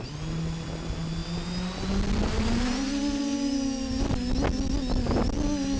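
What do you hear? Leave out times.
Quadcopter drone's electric motors heard from its own camera.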